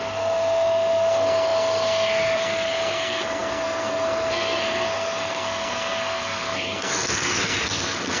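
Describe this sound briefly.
Vax Mach Air Mk2 upright vacuum cleaner running, a steady motor whine over the rush of suction.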